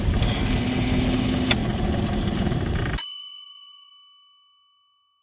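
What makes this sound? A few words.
ding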